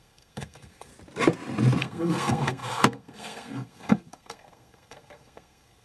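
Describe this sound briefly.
A clear acrylic drawer divider lifted out of a wooden drawer, scraping and knocking against the drawer.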